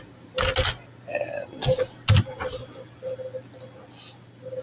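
A few clicks and taps of a computer mouse and keyboard, the loudest a single sharp click a little over two seconds in, with a faint steady hum underneath.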